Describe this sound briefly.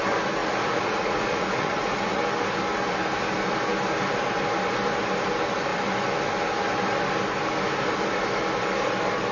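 Shop Fox W1685 dust collector running steadily on its first test run after assembly: a steady whine over a loud rush of air drawn through the intake.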